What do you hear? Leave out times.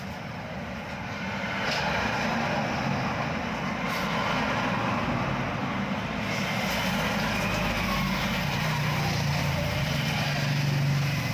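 Motor vehicles passing one after another, each swelling and fading, with engine pitch sliding as they go by.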